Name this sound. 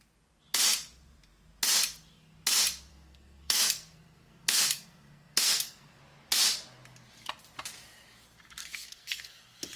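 airsoft pistol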